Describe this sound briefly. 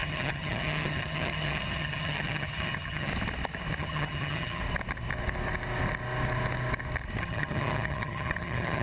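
Spec Racer Ford's four-cylinder race engine under load at speed on track, with wind noise.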